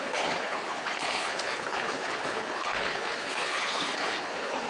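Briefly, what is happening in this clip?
Ice hockey skate blades scraping and carving on the ice, with about five sharp clacks and scrapes of sticks and puck.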